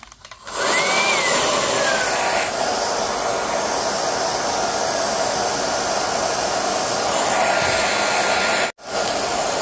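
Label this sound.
hair dryer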